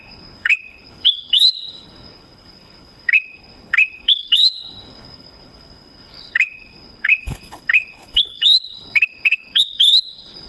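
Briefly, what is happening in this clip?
Black-crested bulbul (kutilang emas) calling repeatedly.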